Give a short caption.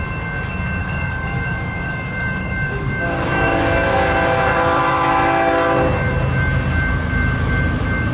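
BNSF diesel freight locomotive's air horn sounding a series of long blasts as it approaches a grade crossing, with the engines' low rumble growing beneath. Steady ringing of the crossing warning bells runs under it.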